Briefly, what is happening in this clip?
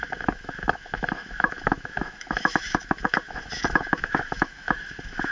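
Mountain bike rolling fast down a bumpy dirt trail: dense, irregular rattling and clattering of the bike over the rough ground, with a steady high-pitched hum underneath and a low rumble.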